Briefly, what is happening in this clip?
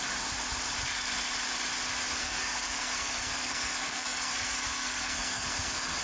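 Chicken pieces frying in oil in a pan, a steady soft sizzle, over the constant hum of the electric cooktop.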